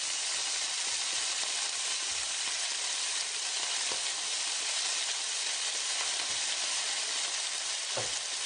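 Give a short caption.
Pork slices sizzling steadily on a round tabletop Korean BBQ grill plate: an even, high frying hiss, with a few faint clicks and knocks scattered through it.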